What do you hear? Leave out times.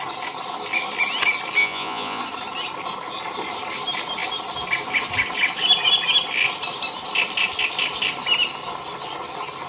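High-pitched squeaky bird calls.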